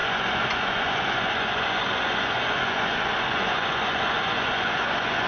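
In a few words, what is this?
machine noise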